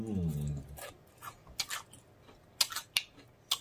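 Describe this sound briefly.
Close-miked mouth sounds of chewing shrimp.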